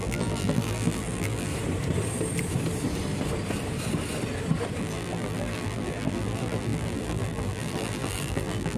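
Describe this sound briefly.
Passenger train running along the track, heard from a coach window: a steady rumble of steel wheels on the rails with a few sharp clicks over rail joints.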